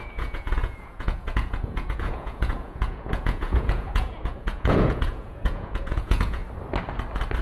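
Fireworks display: a rapid run of pops and crackles from bursting shells, with one loud bang about five seconds in and a whistle falling in pitch during the first second. People's voices are heard behind.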